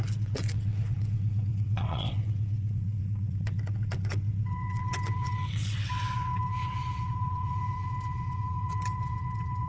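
Chrysler 3.3-litre V6 of a 2009 Dodge Grand Caravan fast-idling steadily after a cold start, heard from inside the cabin. A few clicks and a short key-like rattle come early, and a steady high tone starts about four and a half seconds in, breaking briefly once.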